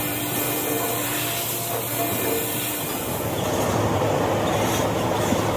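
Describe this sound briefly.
Hand-held angle grinder with a buffing disc running steadily against a truck tyre's rubber casing, a continuous whine over a rasping grind.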